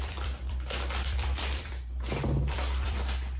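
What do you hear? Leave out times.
Packaging rustling and crinkling in irregular bursts as a new cooking pot is unwrapped by hand, over a steady low hum.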